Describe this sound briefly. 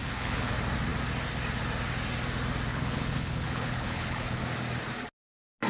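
A Kärcher pressure washer's jet hisses steadily on wet asphalt over a steady machine hum.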